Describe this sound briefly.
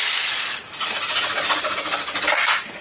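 Woodworking on door trim: rubbing and scattered knocks and taps as the casing strips are handled and fitted, broken by two loud, steady bursts of a power tool running.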